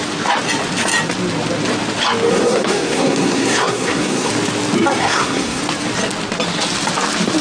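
Okonomiyaki frying on a hot griddle: a steady sizzle, with short sharp scrapes and clicks about every second.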